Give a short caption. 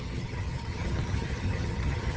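Cannondale Scalpel-Si mountain bike riding fast down a dirt trail: wind rumbling on the microphone, tyres running over dirt, and sharp rattles and knocks from the bike over bumps.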